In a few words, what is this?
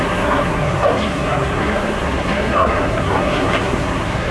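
dog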